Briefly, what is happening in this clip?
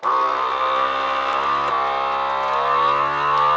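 Plastic vacuum-sealer bag crinkling as it is fed into a FoodSaver vacuum sealer.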